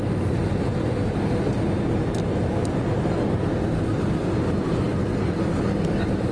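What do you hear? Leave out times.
Airliner cabin noise from a window seat over the wing: the underwing turbofan engine and the airflow make a loud, even rumble with a faint steady hum, as the plane descends on approach.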